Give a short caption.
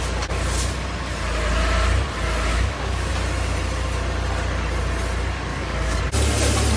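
Truck engine running steadily while its truck-mounted hydraulic grab crane handles scrap metal, a low drone throughout.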